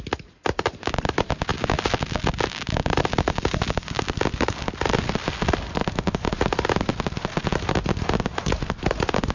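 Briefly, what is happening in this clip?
A large batch of multi-shot sky-shot firework cakes firing all at once: a dense, unbroken barrage of launches, pops and crackling shell bursts.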